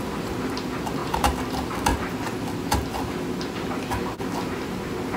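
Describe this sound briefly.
Small serrated pumpkin-carving saw sawing into a raw turnip, heard as faint, irregular clicks and scratches.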